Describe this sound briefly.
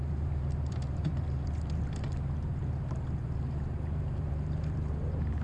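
Choppy river water and a steady low rumble of wind on a kayak-mounted camera microphone.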